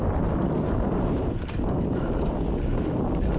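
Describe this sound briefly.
Mountain bike rattling and clattering over a rough dirt trail, with wind rushing over the microphone as a steady low rumble.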